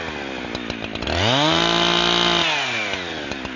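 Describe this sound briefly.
Two-stroke chainsaw cutting branches off a felled conifer.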